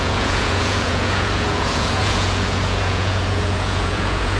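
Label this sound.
machinery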